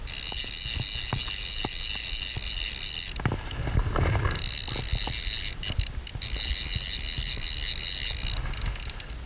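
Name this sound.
fishing reel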